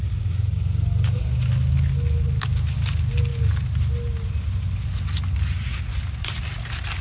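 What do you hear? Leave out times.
Leafy vegetable shoots being snapped and picked by hand: a few sharp snaps and light rustling of leaves, over a low steady rumble on the microphone.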